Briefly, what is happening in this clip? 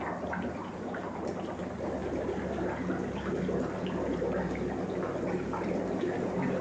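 Water trickling and splashing steadily in a shallow aquarium tank, with small scattered clicks and a steady low hum under it.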